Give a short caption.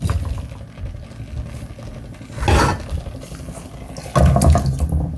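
Marinated chicken being tipped into a kadhai of hot roasted masala: a few wet splats with sizzling.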